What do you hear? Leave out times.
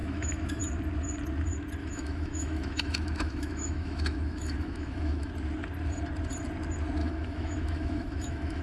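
Steady road and wind noise of a bike under way, a continuous low rumble with faint, scattered high ticks.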